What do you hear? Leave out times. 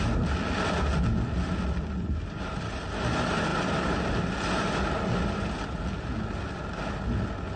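Gusting wind and heavy rain of a severe thunderstorm, heard from inside a car with rain beating on the windshield.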